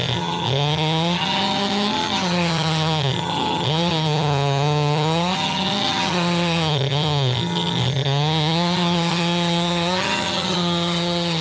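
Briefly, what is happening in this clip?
Chainsaw cutting wood.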